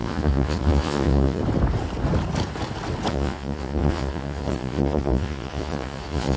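Riding pillion on a motorbike down a cobblestone street: wind buffeting the microphone over the rumble of the tyres, with frequent irregular jolts from the cobbles.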